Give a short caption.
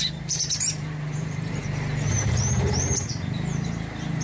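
Sunbird (sogon) singing.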